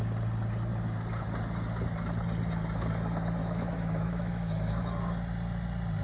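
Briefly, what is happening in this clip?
Heavy-equipment diesel engine running steadily at an even pitch.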